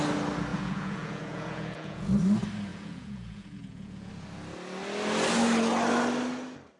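Car engine revving in three pushes: a burst at the start, another about two seconds in, and a longer swelling rev near the end that quickly dies away.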